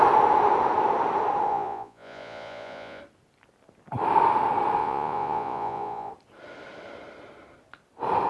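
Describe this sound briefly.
A man breathing slowly and deeply, recovering after a set of high knees.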